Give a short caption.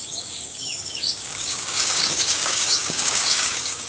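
Open-field ambience.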